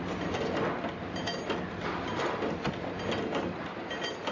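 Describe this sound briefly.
Biscuit dough-cutting machine running: a dense, continuous clatter of metal knocks over a steady hum.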